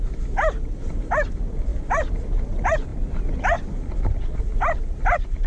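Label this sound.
dog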